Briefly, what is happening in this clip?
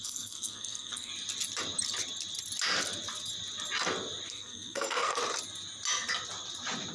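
Keys jangling and a padlock on a metal grille gate being worked open.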